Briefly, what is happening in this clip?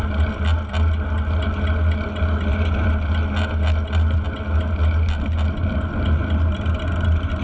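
Wind rumbling on a bike-mounted GoPro's microphone as a mountain bike rides fast on asphalt, with a steady hum from the tyres on the road.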